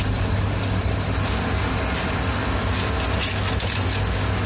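Mercedes-Benz bus engine idling steadily, heard from underneath the vehicle, with a few light clicks about three and a half seconds in.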